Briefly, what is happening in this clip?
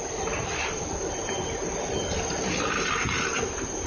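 Small hands slapping a glass door.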